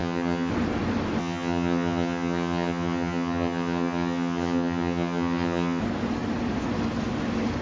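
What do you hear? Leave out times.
JR Kyushu KiHa 125-400 diesel railcar moving through the station with its engine running.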